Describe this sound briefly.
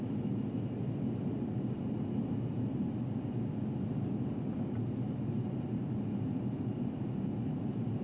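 Steady low roar of engine and airflow noise inside the cabin of an Airbus A340-300 in flight, with a faint steady high whine above it.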